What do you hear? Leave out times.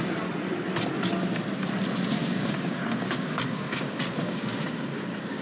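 One-third-scale park railway train running, heard from aboard: a steady rumble with irregular sharp clicks of the wheels over the rail joints.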